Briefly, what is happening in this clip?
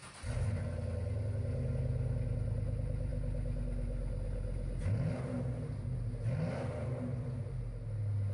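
2005 Chevy Tahoe's V8 running through a Black Widow muffler with turn-down tips.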